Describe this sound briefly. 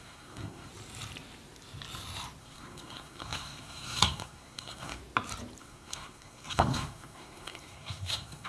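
Knife cutting and scraping through raw salmon on a plastic cutting board: scattered soft clicks and scrapes.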